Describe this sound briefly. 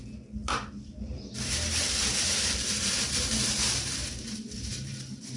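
A few sharp taps and clicks from a plastic spice shaker.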